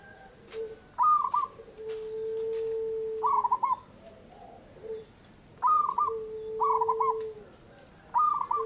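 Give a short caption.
Zebra dove (perkutut) cooing.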